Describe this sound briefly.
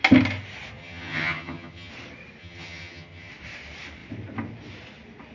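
Hands working inside an RO water purifier: scattered plastic clicks, knocks and rubbing as its tubing, push-fit connectors and filter housings are handled.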